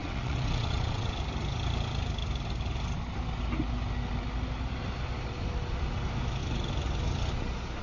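Diesel engines running steadily: a John Deere tractor idling while a Hyundai excavator works beside it.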